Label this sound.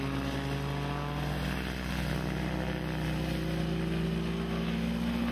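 propeller plane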